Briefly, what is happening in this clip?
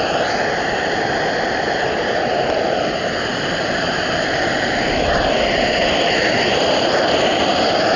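Steady rush of a creek spilling over a low waterfall, under a camera's hiss.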